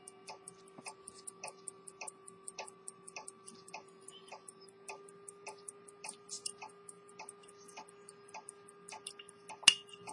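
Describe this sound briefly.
Swiss quarter-repeater pocket watch ticking quietly and evenly.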